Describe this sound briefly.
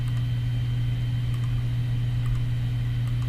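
A few faint, scattered clicks of a computer mouse over a steady low electrical hum.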